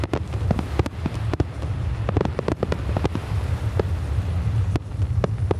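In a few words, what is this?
fireworks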